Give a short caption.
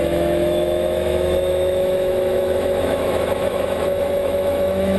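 Millington-engined Ford Escort race car heard from inside the cabin, its four-cylinder engine running at moderate revs with the note rising and falling with throttle and gear changes, the car being driven gently.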